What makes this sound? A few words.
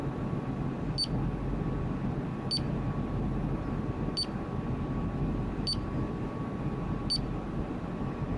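alarm keypad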